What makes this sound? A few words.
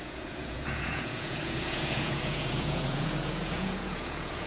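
engine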